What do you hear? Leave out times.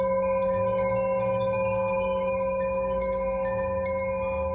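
A struck brass singing bowl ringing on with a steady tone that slowly fades.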